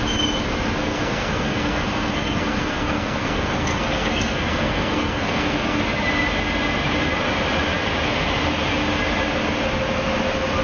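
Double-decker express train running on the rails: a steady rumble with a few faint held whining tones over it.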